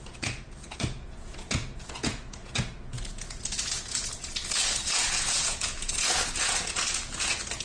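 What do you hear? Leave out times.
Foil trading-card pack wrappers being torn open and crinkled in the hands, with cards being handled: a run of sharp crackles and clicks.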